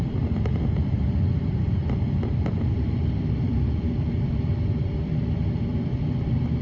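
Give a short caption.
Steady low roar of jet engines and airflow heard inside the cabin of a Boeing 787-8 in flight, from a seat over the wing, with faint steady hums beneath it.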